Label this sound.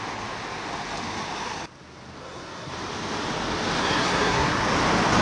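rushing noise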